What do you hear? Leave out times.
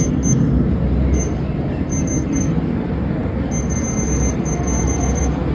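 mSwipe card payment terminal's keypad giving short, high beeps in quick runs as its keys are pressed, over a low steady room hum.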